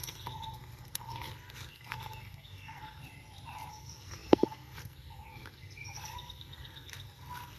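A bird repeating a short, slightly falling call about twice a second, with other birds chirping higher up. Two sharp knocks come about halfway through and are the loudest sound.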